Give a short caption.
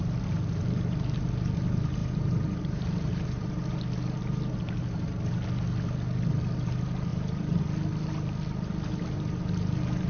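Suzuki DF20A four-stroke outboard motor running steadily at low speed, pushing a small aluminium boat.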